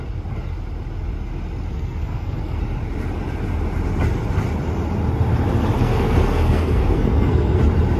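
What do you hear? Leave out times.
JR Central Kiya 97 series diesel railcar approaching and passing close by: diesel engine running with wheels rolling on the rails.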